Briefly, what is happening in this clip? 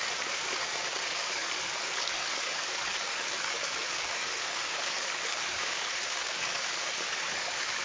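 Fast-flowing muddy river rushing past the bank: a steady, unbroken rush of water.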